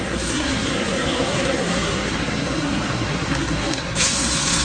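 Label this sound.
machinery hum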